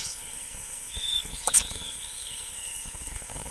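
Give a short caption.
Outdoor nature ambience of birds chirping over a steady high hiss, with three sharp whistle-like sweeps.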